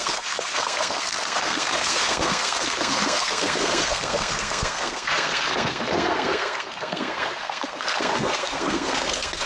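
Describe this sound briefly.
Shallow muddy water splashing and churning heavily as a person lunges and thrashes through it on hands and knees, grabbing at fish.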